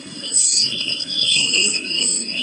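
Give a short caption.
A flock of small birds chirping and chattering without a break: many short, high chirps and buzzy trills overlapping.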